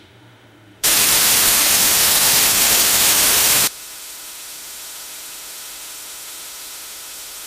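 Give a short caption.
Television static.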